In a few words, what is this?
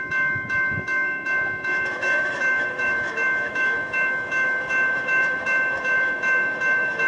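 crossing bell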